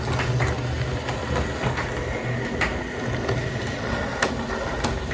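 OO gauge model Class 47 diesel locomotive running across pointwork: a steady low motor hum with scattered clicks from the wheels over the rail joints and points.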